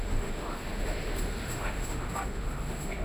Sweet love branch, Shanghai - soundwalk
Walking along the street, The crowd and the sound of the store, Traffic Sound, Zoom H6+ Soundman OKM II
Shanghai, China, 23 November 2013